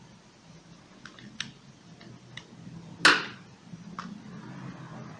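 Small metallic clicks and taps as a screwdriver seats and tightens the screw holding an electric hair clipper's blade, with one sharp loud knock a little past three seconds in. A faint low hum runs underneath, growing stronger in the second half.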